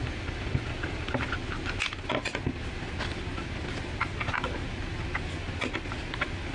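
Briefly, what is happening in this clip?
Hands handling plastic packaging on a desk: scattered light clicks, taps and rustles as a black box with a clear plastic cover is opened and its parts lifted out, with a few sharper clacks.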